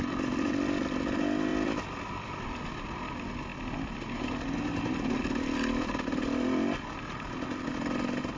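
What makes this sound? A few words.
motorcycle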